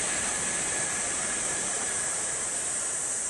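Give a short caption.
An electric commuter train runs across a viaduct.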